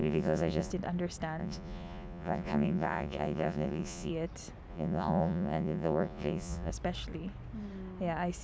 I met with Grace Kubikisha to interview her about participating in and contributing to the WikiWomenZambia project. here’s the very beginning of our conversation in which Grace pictures for us very eloquently aspects of life for women in urban Zambia... Grace herself is now partnering with her mum in business after studying and working abroad for quite a number of years…
the entire interview with Grace Kubikisha can be found here:
Lusaka Province, Zambia, 7 December, 15:30